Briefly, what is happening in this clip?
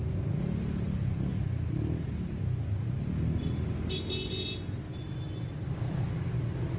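Low, steady rumble of motorcycle and car engines crawling through a traffic jam.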